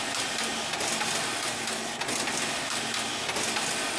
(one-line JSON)
{"title": "Shetland College UHI, Gremista, Lerwick, Shetland Islands, UK - Shima machines working full tilt", "date": "2013-08-06 12:35:00", "description": "The University of Highlands and Islands has amazing resources, including state of the art computers, conferencing facilities, looms, knitting machines etc. There is also a room containing massive shima machines which are utilised not only by the college goers, but by small and local businesses also. Shima machines are enormous Japanese knitting machines, which can churn out miles of complex and extremely fine knitted fabric in a staggering array of patterns and styles. Unlike the domestic knitwear machines which formed the backbone of the Shetland knitwear industry in the mid-twentieth century, the Shima machines have all their moving parts concealed inside a giant steel and glass housing. The shima machines are several metres long and over a metre tall, and are controlled via computer interfaces. Pieces are created inside the shima machines, and then linked together by the extremely skilled linkers who work in this division of the University.", "latitude": "60.17", "longitude": "-1.16", "timezone": "Europe/London"}